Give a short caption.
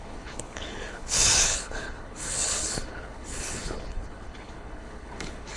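Plastic protective film being peeled off a clear tablet case and crinkled, in several noisy surges, among repeated clicks and knocks as the case is handled.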